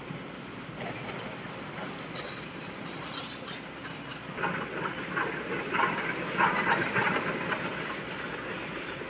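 Hydraulic excavators working in a stone quarry: steady diesel engine rumble with metallic clanking, and a run of louder clattering knocks from about four and a half to seven and a half seconds in.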